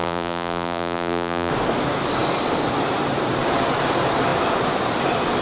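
Steady rushing outdoor noise, like wind, with no clear engine or horn. Faint thin high tones come in about halfway through.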